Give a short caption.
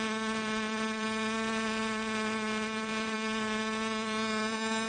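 Loudspeaker driver sounding an artificial glottal source: a steady, buzzy tone at 187 Hz rich in even overtones, with no vocal-tract model yet fitted on it to shape it into a vowel.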